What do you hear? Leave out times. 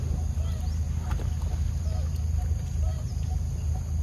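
Macaque eating a mango close to the microphone: wet chewing and a few scattered smacks and clicks, over a steady low rumble.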